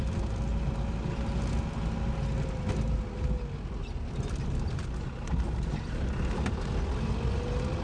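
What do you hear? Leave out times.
A car driving, heard from inside the cabin as a steady low rumble.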